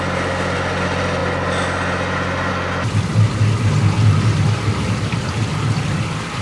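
An engine running steadily among the vines. About three seconds in it gives way to a motor-driven rotary-cage grape destemmer running, an uneven, pulsing low rumble.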